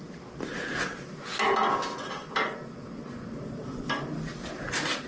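Light metallic clinks and knocks of small metal parts and tools being handled. The loudest come about one and a half seconds in, with a few more after that.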